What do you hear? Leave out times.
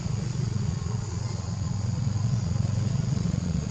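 Steady high-pitched insect chorus.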